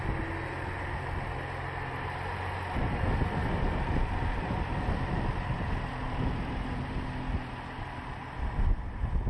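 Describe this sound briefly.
Dodge Charger's 3.6-litre V6 idling steadily, run after the coolant refill so the coolant circulates through the new thermostat.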